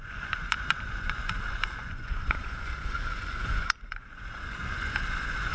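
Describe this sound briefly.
Skis sliding and scraping over packed snow during a downhill run, with wind rumbling on the camera's microphone and scattered sharp clicks.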